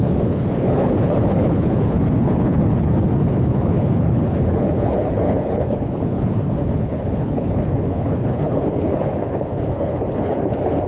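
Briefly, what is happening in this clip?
Wind rushing over the camera microphone while snowboarding downhill, mixed with the board scraping and hissing over the snow.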